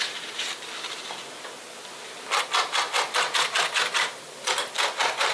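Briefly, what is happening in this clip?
Kitchen knife chopping parsley on a wooden cutting board.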